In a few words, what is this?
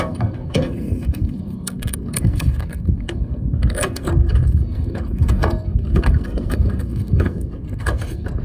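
drill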